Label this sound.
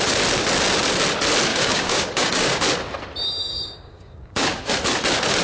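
rifle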